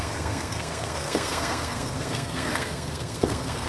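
Pan of chana dal simmering on a low flame, a soft steady bubbling of the thick, nearly cooked lentils, with a few faint taps of a wooden spoon toward the end.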